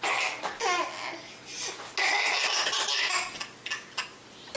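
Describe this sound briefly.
A toddler belly laughing in four separate bouts.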